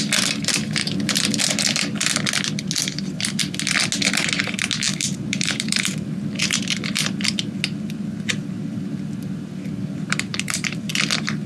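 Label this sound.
foil wrapper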